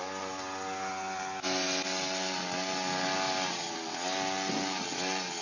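Petrol string trimmer engine running at high revs, its pitch dipping and picking up again a few times as the throttle eases and reopens.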